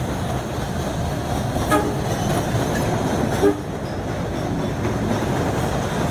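MBTA Red Line subway train running into a platform and passing close by, its wheels and running gear growing steadily louder. Two very short horn toots sound, about one and a half and three and a half seconds in.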